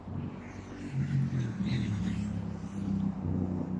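A car engine running close by on the street, a low hum that grows louder about a second in and shifts in pitch, over faint traffic noise.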